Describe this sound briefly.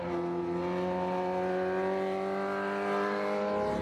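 A vehicle engine accelerating.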